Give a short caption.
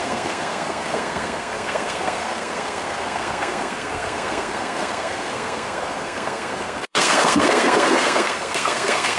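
Shallow rocky stream flowing steadily, with a few brief sharp clicks.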